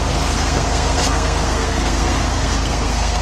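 Scania OmniLink CL94UB city bus's five-cylinder engine running steadily under way, with tyre and road noise, heard from inside the passenger cabin.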